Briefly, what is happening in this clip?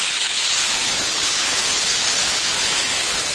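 Grex Tritium airbrush with a 0.5mm nozzle spraying at 40 psi.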